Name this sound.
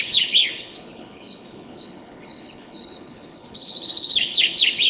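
songbird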